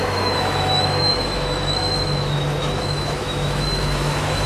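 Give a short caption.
Amtrak Superliner bilevel passenger cars rolling past on the rails.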